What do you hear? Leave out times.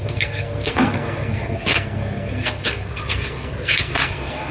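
Scattered sharp clicks and taps, about a dozen at irregular intervals, over a faint low hum.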